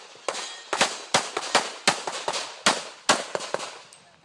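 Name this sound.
pistol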